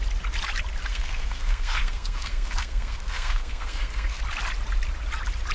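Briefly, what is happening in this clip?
Water trickling and splashing in quick, irregular little drips and bubbles, over a steady low hum.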